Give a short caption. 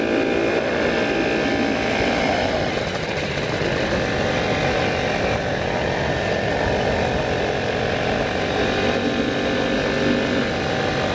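Vintage Victoria motorcycle-and-sidecar engine running under way.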